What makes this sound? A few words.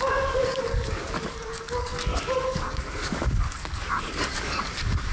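dog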